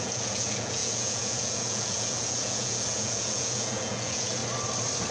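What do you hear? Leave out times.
Water running steadily from a kitchen faucet while peeled potatoes are rinsed under it.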